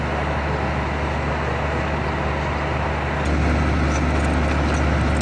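Fire engine's engine idling as a steady low hum, stepping up louder about three and a half seconds in. A few light clicks sound near the end.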